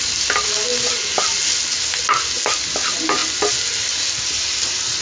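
Chicken, cabbage and onion filling sizzling as it is roasted over a high flame in a nonstick kadai, stirred with a spatula that scrapes and knocks against the pan about eight times.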